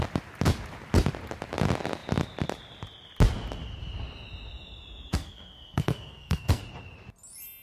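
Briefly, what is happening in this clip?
Fireworks going off: a dozen or more sharp bangs at uneven intervals over steady crackling, with long, slowly falling whistles behind them.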